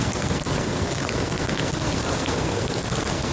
Freixiosa, Miranda do Douro, Portugal. Mapa Sonoro do Rio Douro. Douro River Sound Map
Portugal, February 2014